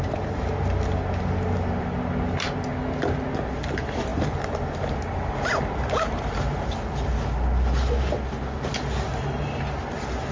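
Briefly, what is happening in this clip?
Small objects being handled: scattered light clicks and rustles at irregular intervals.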